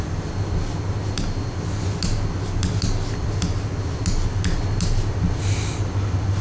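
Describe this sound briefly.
Irregular clicking and tapping of a computer keyboard and mouse, with a few short scratchy strokes, over a steady low hum.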